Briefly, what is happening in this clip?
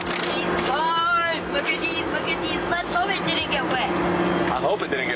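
Steady low drone of a private jet's cabin, with excited voices and exclamations over it.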